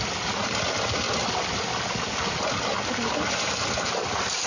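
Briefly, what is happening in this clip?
Water pouring steadily from a spring's pipe spout and splashing onto stone below, a continuous rush.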